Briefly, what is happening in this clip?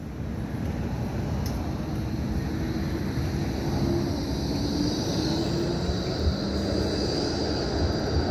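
Melbourne E2-class electric tram at a stop: a steady hum of the tram under street noise.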